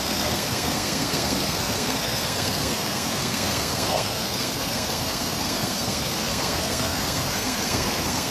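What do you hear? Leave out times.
Mountain stream water pouring over a rock ledge into a pool.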